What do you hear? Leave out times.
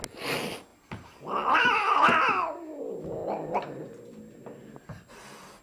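Old cat hissing a couple of times.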